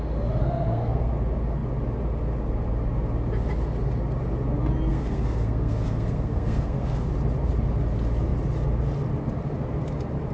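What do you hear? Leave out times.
Jeep Wrangler Unlimited (JK) driving slowly along a dirt track, heard from inside the cabin: a steady low engine and tyre rumble, with occasional clicks and knocks from the rough ground.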